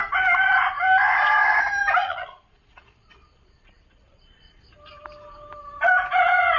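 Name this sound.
rooster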